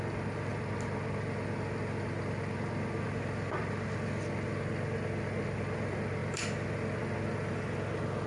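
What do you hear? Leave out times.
A steady machine hum holding several fixed tones at an even level.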